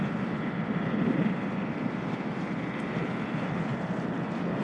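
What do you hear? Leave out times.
High-speed waterjet-driven catamaran ferry running past at speed: a steady low drone from its engines and waterjets with a faint high whine, mixed with the rush of its wash and wind on the microphone.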